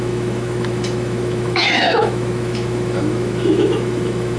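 A single short cough, about two seconds in, over a steady electrical hum.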